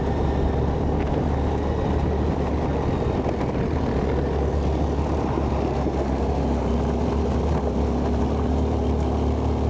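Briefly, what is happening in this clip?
Quad bike (ATV) engine running under way on a rough gravel track, a steady drone whose pitch drifts gently up and down with the throttle, mixed with rumble from the ride.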